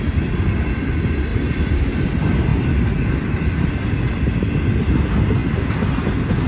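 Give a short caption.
Freight train cars rolling past close by: a loud, steady rumble of steel wheels on rail, with a faint steady ringing from the wheels and rails above it.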